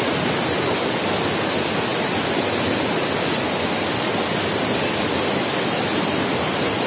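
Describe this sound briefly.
Shallow rocky river running steadily over stones.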